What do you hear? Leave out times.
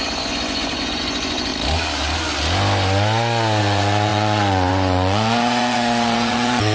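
A dirt bike's engine runs as it is ridden slowly along a rough trail.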